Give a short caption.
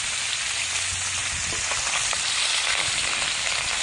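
Pieces of rohu fish sizzling steadily as they shallow-fry in oil in a metal karahi.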